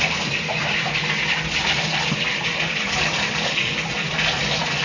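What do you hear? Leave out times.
Bathtub tap running steadily, water pouring into the tub and over a hen held under it for washing.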